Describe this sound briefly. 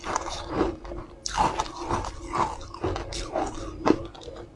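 Someone bites and chews hard frozen green ice pieces, making dense, irregular crunching and crackling.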